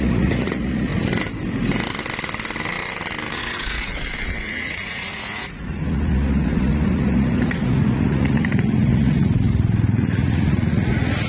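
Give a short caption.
Yamaha RX-King's 135 cc two-stroke single-cylinder engine revving and pulling away on its first test run after a seized engine was repaired.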